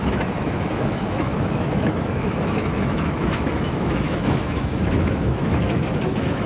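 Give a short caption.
Open-air excursion railroad cars rolling past close by: steel wheels rumbling steadily on the rails.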